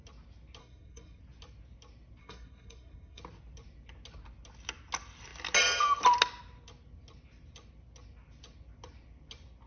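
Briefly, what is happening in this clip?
Eight-day cuckoo clock ticking steadily.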